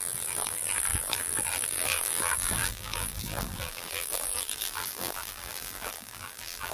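A dog's sounds close by, over the scuffing and rustle of footsteps through tall grass and brush, with many short crackles throughout.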